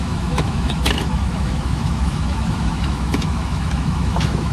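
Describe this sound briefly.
Steady low rumble of a Boeing 767-400ER airliner cabin.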